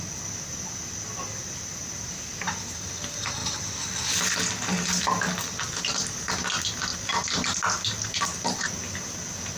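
Hot oil sizzling steadily around an egg-coated potato chop deep-frying in a karahi. About halfway in, a run of sharp crackles and pops breaks out as a wooden spatula turns the chop in the oil.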